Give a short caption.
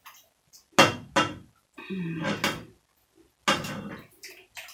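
Metal ladle knocking and scraping against a frying pan as chicken curry is scooped and poured into a bowl of noodles: a few sharp clinks with short scrapes between.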